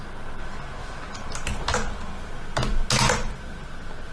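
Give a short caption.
Computer keyboard typing.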